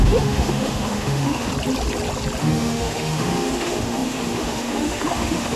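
Water fountain jet spraying and splashing down onto a pool, a steady rush of falling water.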